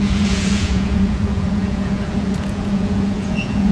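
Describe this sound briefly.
GREX conveyor ballast work train passing.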